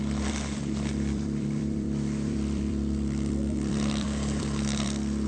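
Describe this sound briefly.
Loudspeaker driver with oobleck on its cling-film-covered cone, driven with a steady low tone that comes out as a buzzing hum.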